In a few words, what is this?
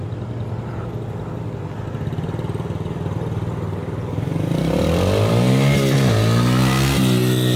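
dirt bike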